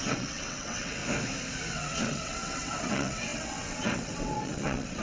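Steam train running: a steady rush of steam and running noise with irregular knocks.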